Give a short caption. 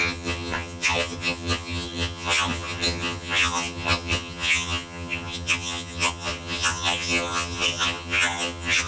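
Close-miked eating: biting into and chewing crisp puris of dahi golgappe soaked in yogurt and chutney, with many sharp, irregular crunches and wet mouth sounds.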